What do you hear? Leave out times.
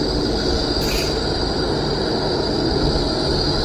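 A Melbourne E-class tram rolling slowly past close by, its wheels rumbling on the rails and growing louder as it draws level, over a steady high whine.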